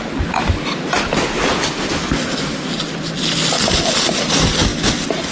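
Cutlery clinking and scraping against camping dishes during a meal: scattered light clicks, coming thicker and brighter for a couple of seconds near the end.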